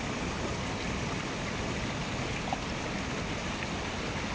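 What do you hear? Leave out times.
River water spilling over a concrete weir and churning through foaming white-water rapids below: a steady rushing roar.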